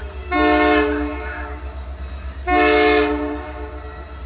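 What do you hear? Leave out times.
Diesel locomotive horn sounding a chord in four short blasts.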